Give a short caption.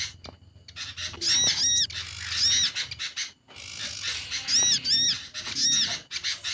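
Bird-luring recording of small garden songbirds calling together, a mix of sunbird, prinia and sooty-headed bulbul calls: rapid, high, repeated chirping notes layered over one another.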